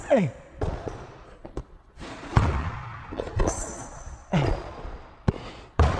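Basketball dribbled on a hardwood court floor as a player drives into a two-foot power finish. It gives several sharp bounces and landings, spaced irregularly, with a few brief high squeaks from sneakers on the floor.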